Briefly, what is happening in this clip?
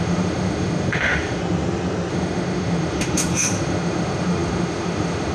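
Small glass bowls and a steel spoon clinking as they are handled and set down.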